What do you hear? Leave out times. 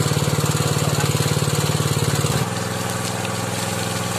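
Small engine running steadily as it drives the water pump that feeds the hand-turned drill pipe of a manual well-boring rig.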